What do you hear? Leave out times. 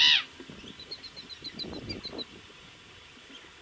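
Arctic terns calling.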